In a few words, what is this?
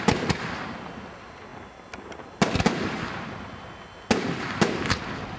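fireworks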